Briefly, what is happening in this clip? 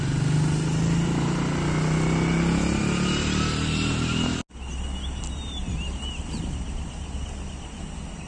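Road traffic: motor vehicle engines running and passing, a low drone that swells and fades with some rising pitch.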